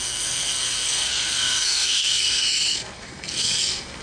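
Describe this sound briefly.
Micro RC model boat's small electric motor and propeller whining at a high pitch, growing louder as it runs close.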